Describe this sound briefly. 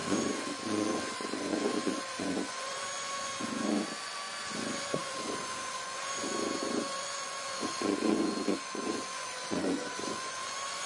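Electric hand mixer running steadily, its twin beaters churning a stiff butter, sugar and flour dough in a metal bowl, with an uneven low churning under the motor's whine.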